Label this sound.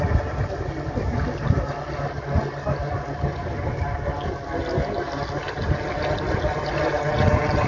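model boat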